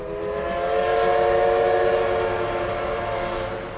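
Steam whistle of the C11 325 tank locomotive giving one long blast of about four seconds, fading toward the end, as the train pulls away.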